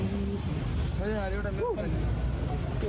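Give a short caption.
Steady low rumble of street traffic beside a road.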